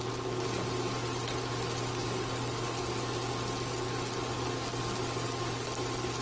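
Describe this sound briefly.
Sausage patties frying in a pan on an induction cooktop: a steady, even sizzle over a constant low hum.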